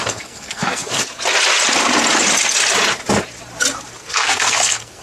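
Wood chunks rattling and clattering in a carried bucket. A long dense clatter starts about one and a half seconds in and lasts about a second and a half, followed by a few shorter rattles near the end.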